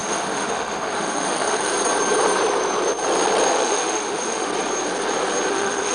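Sud Aviation Alouette II turbine helicopter flying over: a steady high-pitched turbine whine over the rushing of the engine and rotor.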